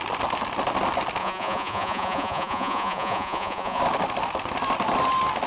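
Many paintball markers firing at once, a dense, continuous crackle of rapid overlapping shots.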